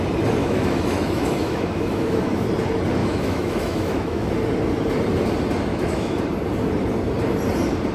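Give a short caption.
New York City subway trains running past on the track, a steady loud rumble of steel wheels on rail.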